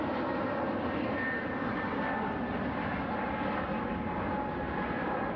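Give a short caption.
Twin-engine wide-body jet airliner climbing out after takeoff: steady, loud jet engine noise at takeoff power, with faint whining tones riding on top.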